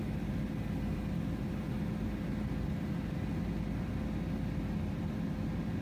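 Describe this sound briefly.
Bell 407 helicopter heard from inside the cabin during its approach to land: a steady, loud drone of the turboshaft engine and rotors, heavy in the low end, with a steady mid-pitched hum.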